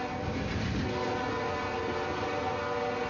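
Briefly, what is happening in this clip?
Union Pacific 7772's Nathan K5HL five-chime air horn sounding in several long blasts.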